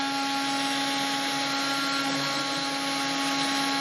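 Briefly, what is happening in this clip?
Spindle of a homemade CNC router running with a steady whine while its bit carves a 3D relief into pine.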